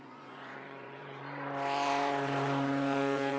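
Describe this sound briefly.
Extra 330 aerobatic plane's piston engine and propeller droning overhead as it manoeuvres, the pitch rising and falling with power and speed.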